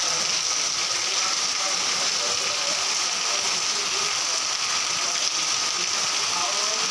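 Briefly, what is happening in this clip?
Heavy rain falling steadily on corrugated sheet roofs and a flooded lane, with water running off the roof edges: a dense, even patter and hiss with no break.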